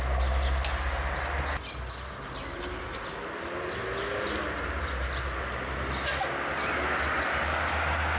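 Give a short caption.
Road traffic passing on the street alongside, swelling and fading several times, with wind rumbling on the microphone. A few sharp knocks.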